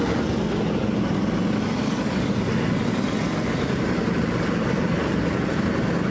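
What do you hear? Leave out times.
Engines of several vintage race cars running loudly at idle and revved now and then.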